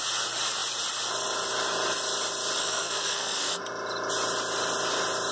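Airbrush hissing steadily as it sprays a thin coat of paint, with a steady hum joining about a second in and the hiss briefly dropping out near the middle.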